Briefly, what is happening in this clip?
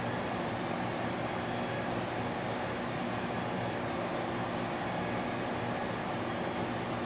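Industrial compressor running steadily, a continuous hum that does not change in level.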